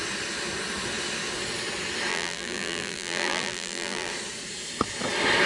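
Oxy-fuel cutting torch hissing steadily as it cuts through a steel beam. About five seconds in there is a single sharp click, then the hiss grows clearly louder.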